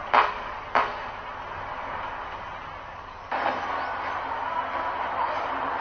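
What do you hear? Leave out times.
Airstrike explosions hitting a building.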